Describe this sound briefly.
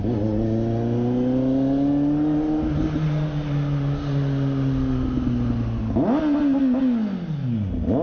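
Motorcycle engine under way, its pitch falling and rising several times as the bike slows and speeds up, with quick dips in pitch at gear changes.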